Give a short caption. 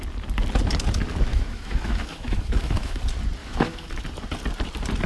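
Mountain bike descending fast on wet, muddy singletrack: tyres on slick dirt under a constant low rumble, with frequent clicks and knocks from the bike rattling over roots and rocks.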